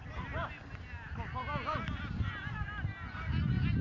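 Several voices shouting short calls from the pitch, overlapping. Wind rumbles on the microphone underneath, stronger near the end.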